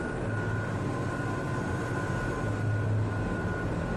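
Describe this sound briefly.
Crew boat's marine diesel main engines running steadily at about 1870 rpm underway, heard in the engine room: a loud, steady din with constant whining tones on top.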